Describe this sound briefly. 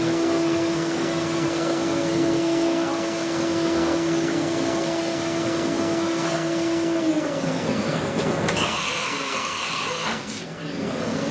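DMG Mori Milltap 700 CNC machining centre spindle running with a steady whine.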